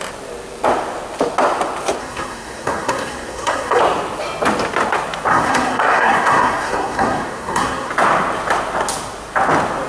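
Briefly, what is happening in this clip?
A run of irregular knocks, scuffs and rustles, unevenly spaced.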